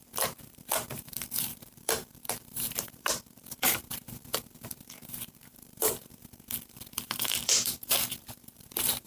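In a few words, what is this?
slime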